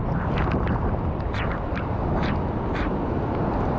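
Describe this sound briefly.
Rushing water and the whoosh of a rider sliding fast through an enclosed water slide tube, with scattered short knocks along the way.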